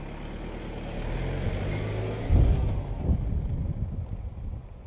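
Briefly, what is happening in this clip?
A vehicle driving past close by.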